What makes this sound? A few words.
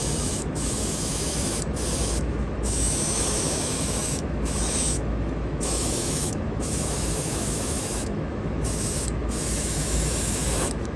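airbrush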